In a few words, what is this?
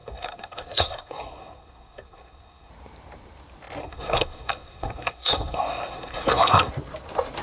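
car dashboard trim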